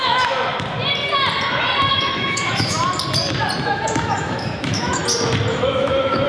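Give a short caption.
A basketball dribbled on a hardwood gym floor, with repeated short bounces, under voices of players and spectators calling out in the gymnasium.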